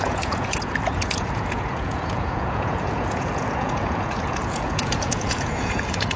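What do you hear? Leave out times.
Mute swan cygnets giving a few short, high rising peeps, over a steady low rushing background.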